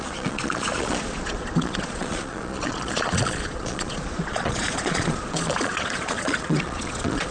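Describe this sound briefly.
Water lapping against a small boat's hull, with irregular small knocks and clicks scattered throughout.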